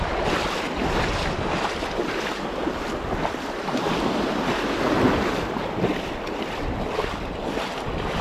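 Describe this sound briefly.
Small surf waves breaking and washing through shallow water, with wind buffeting the microphone in irregular gusts.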